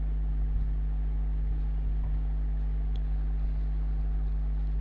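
A steady low hum with a few faint ticks of a wire whisk stirring flour batter in a glass bowl.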